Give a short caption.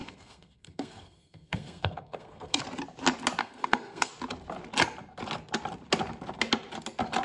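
Rapid, irregular clicking and crackling of a thin plastic bottle handled against the washing machine, with water trickling from the unscrewed drain-pump filter into it.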